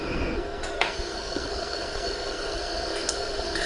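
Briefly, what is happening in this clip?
LaserStar 60-joule iWeld pulsed laser welder firing tack pulses on stainless steel.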